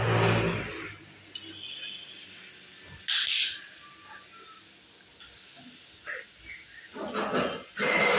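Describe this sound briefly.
Blue-and-gold macaw calling now and then.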